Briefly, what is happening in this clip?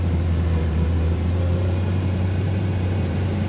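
Excavator's diesel engine running steadily as the machine tracks through deep mud: a constant low drone that holds the same pitch throughout.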